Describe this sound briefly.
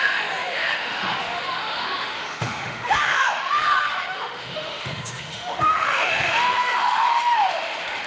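Indoor volleyball rally in a large gym: the ball being struck several times in sharp hits, athletic shoes squeaking on the hardwood court, and players and spectators calling out, all with the echo of the hall.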